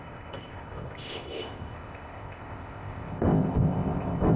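Two car doors slamming shut about a second apart, over a low steady rumble of the car.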